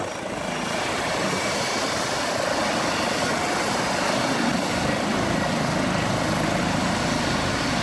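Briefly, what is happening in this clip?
Eurocopter EC135 air-ambulance helicopter on the ground with its turbines running and rotor turning: a steady rotor whoosh with a high turbine whine.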